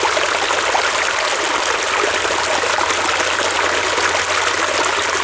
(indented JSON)
{
  "title": "Water Stream between H011 &, Hong Kong Trail Section, The Peak, Hong Kong - Water Stream between H011 & H012",
  "date": "2018-12-21 12:30:00",
  "description": "A water stream with a wooden bride located between H011 and H012, running towards Pok Fu Lam Reservoir. You can hear the clear water running sound from the close miked recording.\n位於標距柱H011和H012中間流向薄扶林水塘的石澗，有一座小木橋。你可以聽到近距錄音下清晰的流水聲。\n#Water, #Stream, #Bird, #Plane",
  "latitude": "22.27",
  "longitude": "114.14",
  "altitude": "252",
  "timezone": "Asia/Hong_Kong"
}